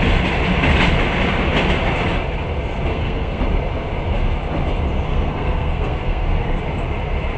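Running noise of a passenger train on the rails, heard from inside a carriage. A passing train on the adjacent track makes it louder and brighter until about two seconds in, after which the steady rumble of the carriage continues.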